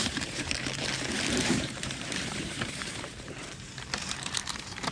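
Foam packing cubes and a plastic bag rustling and crinkling as a hand digs through a cardboard box of parts, with small scattered clicks and taps.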